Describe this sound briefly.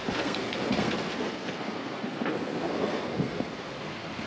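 Wind and sea water rushing around a Swan 57 sailing yacht under way, with wind buffeting the microphone.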